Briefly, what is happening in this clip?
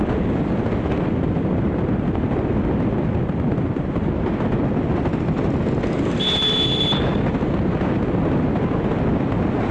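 Steady rush and rumble of wind on the microphone of a moving motorcycle, with the bike running under it at cruising speed.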